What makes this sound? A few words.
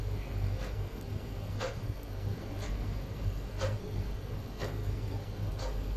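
clock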